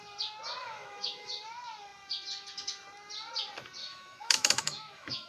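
Small birds chirping in quick, repeated high notes, over a long wavering call held for nearly four seconds. About four seconds in, a brief burst of sharp clicks is the loudest sound.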